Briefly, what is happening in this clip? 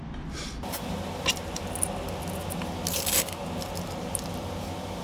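Small metal burrs for a rotary tool clicking and rattling as they are picked out of their plastic holder.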